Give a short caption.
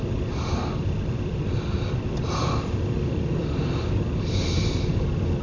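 Empty autorack freight cars rolling past, heard from inside a car.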